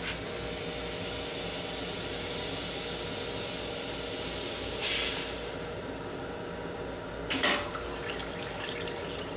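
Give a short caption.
Toilet on a Long Island Rail Road M7 railcar flushing.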